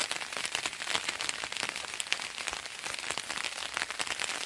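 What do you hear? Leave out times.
Steady rain falling: a dense, even patter of many small drops.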